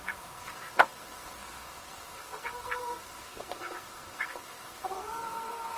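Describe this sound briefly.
A mixed flock of hens and ducks calling.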